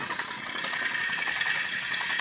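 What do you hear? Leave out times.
Construction machinery engine running steadily with a rapid, even clatter and a wavering whine over it.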